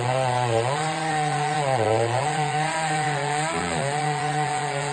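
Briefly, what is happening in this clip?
Echo CS-355T top-handle two-stroke chainsaw running at full throttle through pine, its pitch dipping and wavering under load.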